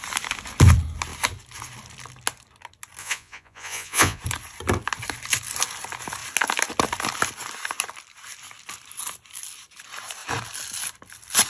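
Yellow padded mailer being handled and torn open: paper rustling, crinkling and tearing in irregular bursts, with one loud thump about half a second in.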